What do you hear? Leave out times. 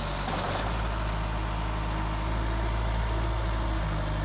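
Bobcat B300 backhoe loader's diesel engine running steadily as its hydraulics move the loader bucket and stabilizer.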